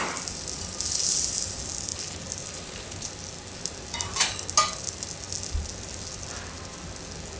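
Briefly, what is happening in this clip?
Wagyu chateaubriand sizzling on a hot teppanyaki iron griddle, a steady frying hiss, with several sharp knocks and scrapes of metal cooking utensils on the plate.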